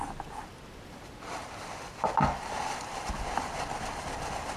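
Hands fitting the hydraulic accumulator onto a DQ200 DSG mechatronic unit: a few light clicks, then a sharp knock a little under two and a half seconds in. A cloth rag rubs steadily over the unit from about two seconds on.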